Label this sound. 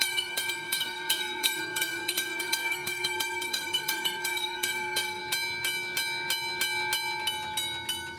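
crossing bell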